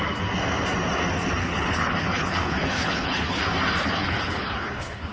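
Airbus A350 twin-engine jet airliner climbing out overhead after takeoff. Its engines make a loud, steady roar, and a faint falling whine dies away just after the start. The roar eases slightly near the end as the aircraft climbs away.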